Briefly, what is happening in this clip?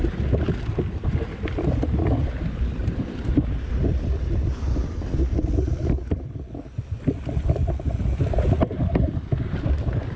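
Mountain bike ridden fast on a dirt singletrack: wind rumbling on the camera's microphone over the tyres rolling on dirt, with small rattles and clicks from the bike over bumps.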